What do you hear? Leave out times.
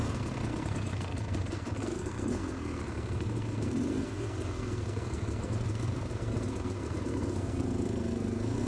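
Beta Xtrainer two-stroke dirt bike engine on the move, its pitch rising and falling over and over as the throttle is opened and closed.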